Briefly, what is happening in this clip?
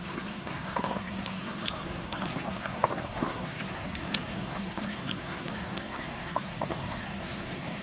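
Water trickling and pouring steadily into a fish pond.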